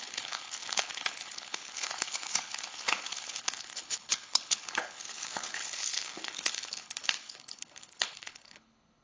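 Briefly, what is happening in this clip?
Egg frying in oil in a nonstick frying pan: a steady sizzle full of small crackles and pops.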